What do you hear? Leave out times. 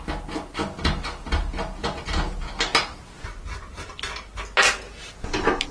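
Rusty perforated sheet-metal door of an antique potato peeler being unscrewed with a screwdriver and wrench and worked loose by hand: light metal scraping and rubbing, with several sharp clicks and knocks spread through.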